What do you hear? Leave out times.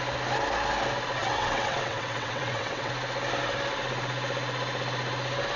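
Juki Miyabi J350 long-arm quilting machine stitching as it is guided across a quilt on a frame.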